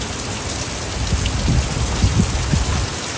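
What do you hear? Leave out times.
Heavy rain pouring down on a parked car and lawn: a steady hiss.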